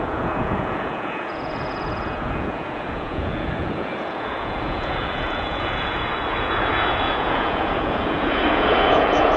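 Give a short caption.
Air Canada Boeing 777-300ER with GE90 turbofans landing, with a high engine whine over the approach noise.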